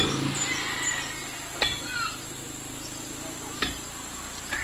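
A wooden pole jabbed into bare soil to make planting holes: four dull knocks at uneven gaps, the first the loudest.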